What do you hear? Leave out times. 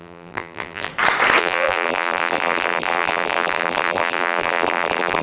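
Audience applauding: a few scattered claps.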